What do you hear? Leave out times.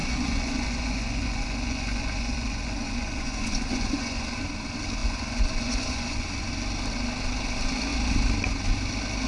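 Yamaha XT660R's single-cylinder four-stroke engine running at a steady, low speed while the bike is ridden along a track.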